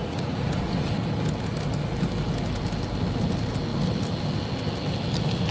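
N-scale model train running along the layout track: a steady rolling rattle of small wheels on rail, with scattered light clicks over rail joints and turnouts, growing a little louder toward the end as it nears.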